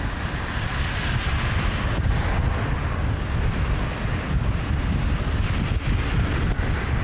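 Strong wind buffeting the microphone in a steady low rumble, with the wash of choppy surf beneath it.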